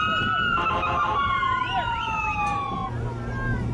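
Emergency vehicle siren wailing, its pitch slowly rising and then falling, stopping about three seconds in.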